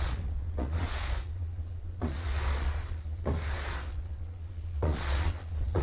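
Repeated hissing scraping strokes, about one every second or so, each lasting around half a second and some starting with a soft knock, over a steady low hum.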